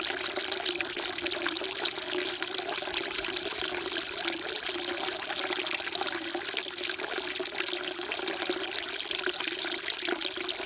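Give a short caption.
Water pouring steadily from a spout into a stone temple water trough (sugwak), an even, unbroken splashing.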